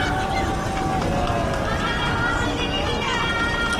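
Several voices calling out, overlapping and unintelligible, some held as long calls, over a steady low rumble of wind on the microphone.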